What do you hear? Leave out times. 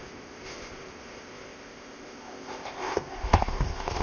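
Handling noise and wind rumble on an action camera's microphone.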